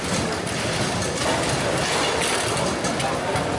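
Steady din of a busy foosball tournament hall, with scattered knocks of balls and rods from tables in play.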